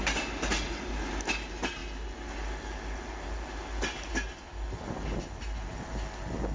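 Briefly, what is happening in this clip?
Passenger train coaches rolling past as the train pulls out of the station, wheels clacking over the rail joints in a steady run of clicks over a continuous rumble.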